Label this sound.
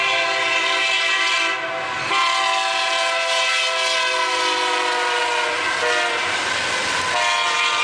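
train horn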